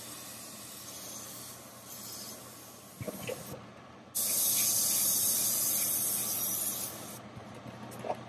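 Iwata Neo airbrush spraying a white base coat in long hissing passes, the air cutting off briefly twice as the trigger is let go. A few light clicks, over a steady low hum from the spray booth's exhaust fan.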